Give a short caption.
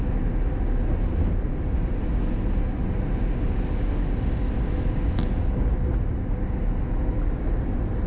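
Ashok Leyland sleeper coach at highway speed, heard from inside the driver's cabin: the engine and road noise make a steady low drone with a faint steady whine.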